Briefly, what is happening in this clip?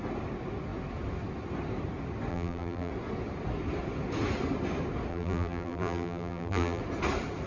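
R62A subway car running at speed, heard from inside: a steady rumble of wheels on rail.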